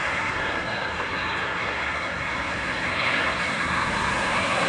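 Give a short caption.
Dassault Falcon 900EX's three Honeywell TFE731 turbofans at takeoff power through the takeoff roll, rotation and climb-out.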